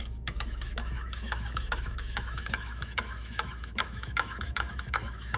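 Metal spoon stirring hot cocoa in a ceramic mug, clinking against the inside of the mug a few times a second.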